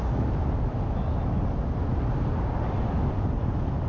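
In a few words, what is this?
motorcycle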